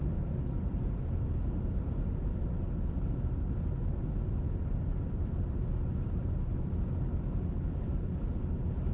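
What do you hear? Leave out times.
Steady road and engine noise heard from inside a car's cabin at highway speed, a constant low rumble.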